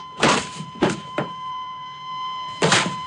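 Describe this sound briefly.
Film soundtrack.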